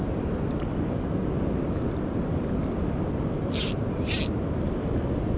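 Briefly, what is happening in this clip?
Steady rumble of wind on the microphone and sea surf.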